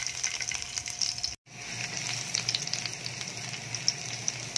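Sliced garlic sizzling and crackling in hot oil in a nonstick frying pan. The sound cuts out for a moment about one and a half seconds in, then resumes.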